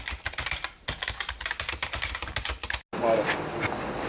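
Rapid, irregular small clicks and crackles for about three seconds, cutting off abruptly.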